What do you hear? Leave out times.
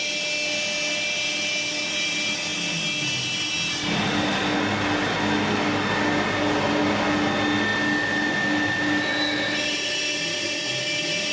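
Laguna Swift CNC router spindle running at high speed, a steady high whine, as the bit routes a logo into half-inch plywood.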